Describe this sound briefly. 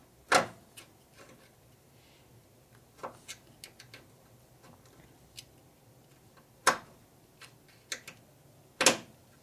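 Small metal parts and a small screwdriver clicking and clinking against a steel lift table and against each other while old, hardened rubber seals are picked out of oil-line fittings. Sharp single clicks come at irregular intervals, with quiet handling in between.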